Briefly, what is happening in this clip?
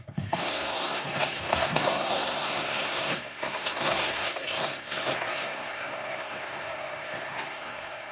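Bathroom faucet running into a small metal tub in the sink, filling it with soapy, foaming bath water.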